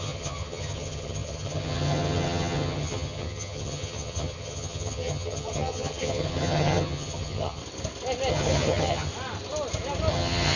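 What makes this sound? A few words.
dump truck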